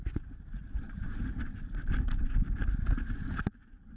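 Dirt bike crashing into brush: the engine running amid a rapid series of rough knocks and scrapes as bike and rider go down through the vegetation. The sound drops off sharply near the end.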